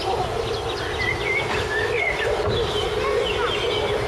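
Birds singing: a busy mix of short chirps and whistled notes over a steady low rumble, with one sharp click just under two and a half seconds in.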